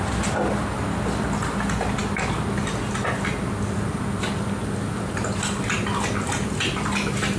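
A dog lapping water from a bowl: quick wet clicks that come thicker in the second half, over a steady low hum.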